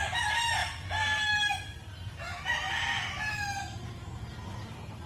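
A rooster crowing once: a loud cock-a-doodle-doo in three parts, the last part drawn out and falling in pitch.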